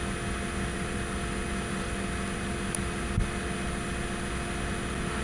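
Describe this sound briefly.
Steady room hum, fan-like.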